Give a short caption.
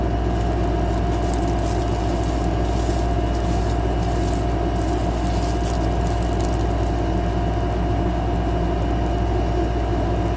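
A steady machine hum with constant whining tones over it, like a motor running, with faint crackles scattered through it.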